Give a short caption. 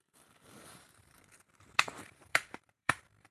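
Footsteps crunching through dry leaf litter and undergrowth.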